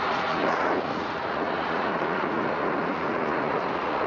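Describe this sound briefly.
Sur-Ron X electric dirt bike riding on a wet road: the electric motor's whine climbs slowly in pitch as the bike gathers speed.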